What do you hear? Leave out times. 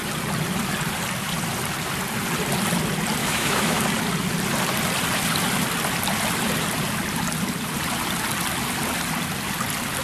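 Gentle sea waves washing onto the beach.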